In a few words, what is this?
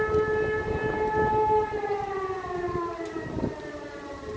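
civil defense siren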